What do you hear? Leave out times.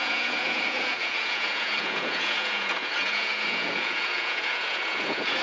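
Rally car engine running hard and steadily under load, heard from inside the cockpit, with loud road and mechanical noise throughout.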